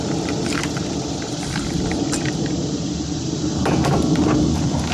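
Dry dog-food kibble rattling in scattered small clicks as it is poured from a steel bowl into a plastic bucket, then a louder knock about four seconds in as a tool goes into the bucket to stir the mix.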